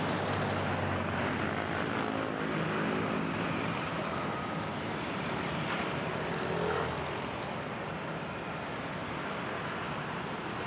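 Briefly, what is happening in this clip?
Road traffic heard from a moving bicycle: a steady rushing noise of wind and road.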